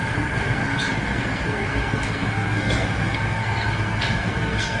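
Steady mechanical hum with a few fixed whining tones, over which short light clicks come irregularly about once or twice a second.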